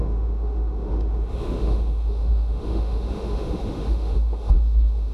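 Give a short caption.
Steady wind rumble on the microphone of a bicycle-mounted camera while riding, mixed with road noise from cars driving on the wet road alongside.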